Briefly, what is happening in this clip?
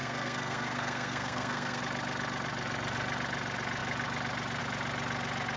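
Kubota compact tractor's diesel engine running steadily.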